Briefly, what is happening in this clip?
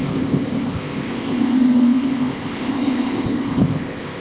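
SDLG crawler excavator's diesel engine running steadily under load while it digs.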